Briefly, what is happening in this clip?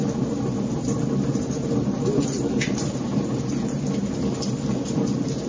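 Wood fire burning, with a steady low rush and scattered crackles and pops throughout; a few louder snaps stand out.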